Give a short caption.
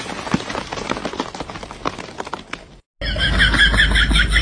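Dogs barking and yipping amid people laughing, across several short clips.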